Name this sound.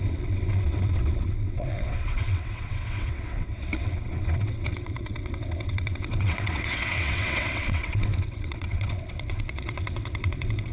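wind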